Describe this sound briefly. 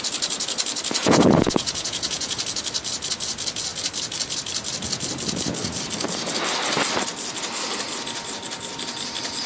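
Small hobby servos sweeping a laser rapidly back and forth: a fast, steady ticking chatter of the servo motors and gears.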